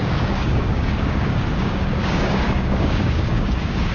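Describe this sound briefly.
Dinghy under way with its outboard motor running, wind buffeting the microphone heavily and water rushing past the hull. The noise is loud and steady throughout.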